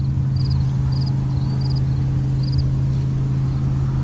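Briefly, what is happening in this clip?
Outdoor evening ambience.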